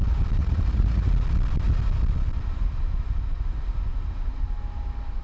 Sound effects > Objects / House appliances
recorded with a zoom box mic.
humidifier, humming, burst